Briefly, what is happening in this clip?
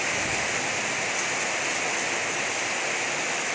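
Heavy tropical downpour.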